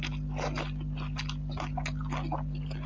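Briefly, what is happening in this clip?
Close-miked mukbang eating sounds: chewing with frequent sharp mouth clicks and crunches, and a few longer wet squelches as curry-soaked rice is mixed by hand. A steady low hum runs underneath.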